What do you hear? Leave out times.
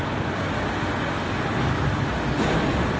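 Steady workshop background noise with no distinct tone.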